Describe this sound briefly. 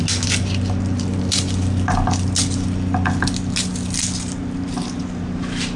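Kitchen utensils and dishes knocking and clinking in scattered, irregular strikes over a steady low hum.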